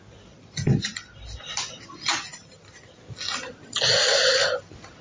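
Paper being peeled and torn from the sealed flap of a paper credit-card mailer. There is a soft knock about a second in and a few light clicks and rustles, then a longer tearing rip about four seconds in.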